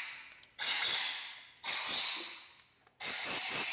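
Short blasts of compressed air from a hand-held blow gun, a new one about every second and a quarter, each starting abruptly and dying away, blowing coolant sludge out of the water jackets of a bare Subaru EJ253 engine block.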